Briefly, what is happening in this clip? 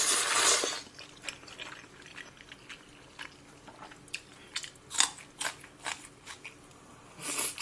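Close-miked eating.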